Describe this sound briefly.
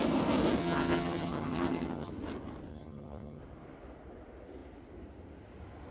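Eurofighter Typhoon's twin EJ200 turbofans in afterburner, loud jet noise that sweeps down in pitch as the fighter passes. It fades.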